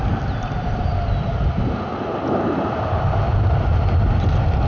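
Jet engines of a taxiing Southwest Boeing 737 running steadily at low power, under a gusting wind rumble on the microphone that grows stronger in the second half.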